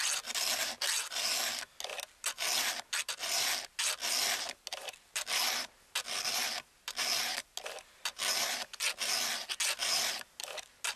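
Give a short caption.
Round chainsaw file being pushed across the cutters of a Husqvarna 562 XP's saw chain, sharpening it by hand. The file strokes come one after another in a steady rhythm with brief gaps between them.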